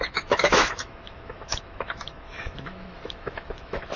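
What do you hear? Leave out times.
Plastic packaging crinkling and rustling in irregular bursts as new headphones are pulled out of their plastic wrap.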